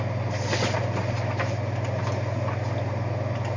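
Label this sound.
room tone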